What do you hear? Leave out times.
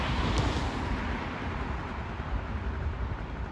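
Low wind rumble buffeting the microphone.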